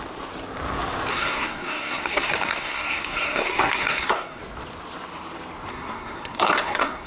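Mountain bike ridden on a dirt trail, its rear hub ratchet buzzing while the rider coasts for a few seconds. Sharp clacks and rattles sound as the bike goes over bumps, a few around the middle and the loudest cluster near the end.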